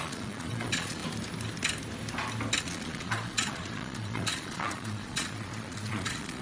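Horizontal flow-wrap pillow packaging machine running, with a steady low hum and a regular mechanical clack about once a second from its wrapping cycle.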